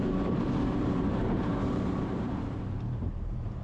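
Outboard motor running at speed on a small planing fishing boat, with wind and water rush. Near the end the engine note drops lower and a little quieter.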